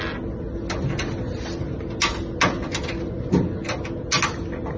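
Scattered sharp metallic clicks and taps from a desktop PC's steel side panel and its screws as the cover is seated and the screws are turned in by hand. Six or so short clicks, irregularly spaced, two of them close together near the end.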